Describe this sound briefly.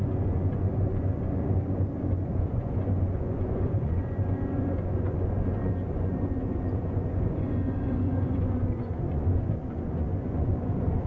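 Kenworth C500 plow truck's diesel engine running steadily under load, heard from inside the cab, as the front plow blade pushes snow along the road.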